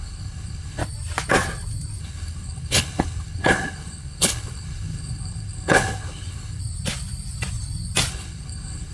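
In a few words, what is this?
chopping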